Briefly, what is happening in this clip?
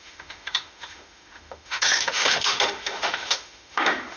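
Workbench handling noises.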